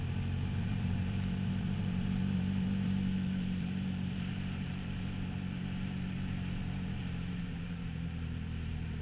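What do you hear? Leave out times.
Suzuki SV V-twin motorcycle engine pulling along a winding road.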